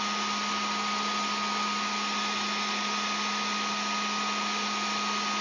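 Makita DHG181 18V cordless heat gun running flat out: a steady rush of blown air with a thin, constant high whine.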